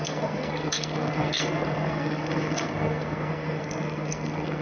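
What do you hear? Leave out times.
Close-miked chewing, lip smacks and wet squishes of a man eating boiled chicken with his fingers and pulling meat off the bone. Scattered sharp clicks stand out over a steady low hum.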